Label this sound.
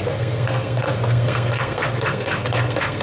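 spoon and bowl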